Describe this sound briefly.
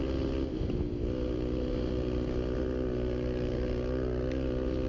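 A small off-road vehicle engine runs steadily under way, its pitch rising and falling slightly.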